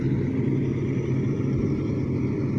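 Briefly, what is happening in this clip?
Wheel loader's diesel engine working on a silage clamp.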